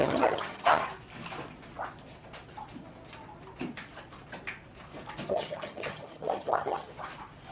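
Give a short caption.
Water and paper pulp sloshing and splashing in a wooden washi papermaking mould as it is worked over the vat, in repeated surges with short knocks and clicks of the wooden frame.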